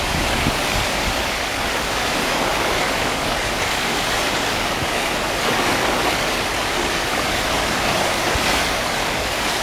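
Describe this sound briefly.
Small sea waves breaking and washing over a rocky, pebbly shore: a steady surf hiss.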